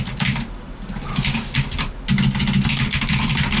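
Typing on a computer keyboard: a run of quick key clicks, sparser at first, with a short pause a little after halfway, then a dense fast burst of keystrokes.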